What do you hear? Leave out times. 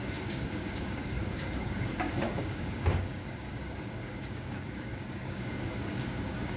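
A large pot of soup at a rolling boil on the stove: a steady low bubbling rumble.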